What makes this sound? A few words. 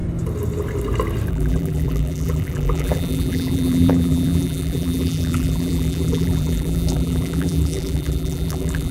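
faucet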